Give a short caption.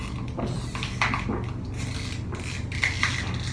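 Small plastic water bottle crackling and crinkling irregularly as it is squeezed in the hands while being chugged, over a steady low hum.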